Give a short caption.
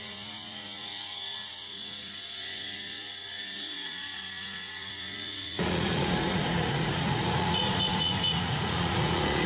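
Small engine of a children's mini dirt bike running.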